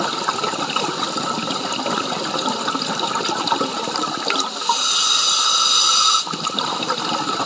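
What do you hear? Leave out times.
Scuba diver breathing through a regulator underwater.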